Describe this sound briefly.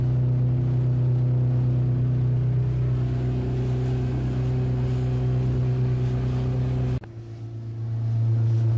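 115 hp Yamaha outboard running steadily at cruising speed, with a loud low drone heard from inside the boat's pilothouse.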